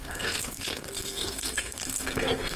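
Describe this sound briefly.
Close-miked chewing and biting of buttery lobster tail meat: irregular wet clicks, smacks and crackles from the mouth, heavier in a few bursts of bites.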